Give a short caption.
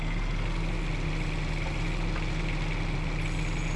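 Bobcat E10 mini excavator's small diesel engine running steadily, with a high hydraulic whine over it as the machine tracks and works its arm.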